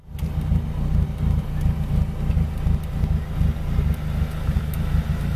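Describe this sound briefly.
Turbocharged Honda Prelude four-cylinder engine, heard from inside the cabin. It idles with a low rumble.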